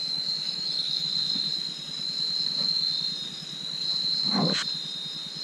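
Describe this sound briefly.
A steady, high-pitched trill from a chorus of night insects, likely crickets. Over it come a few short knocks and rustles of branches and handling.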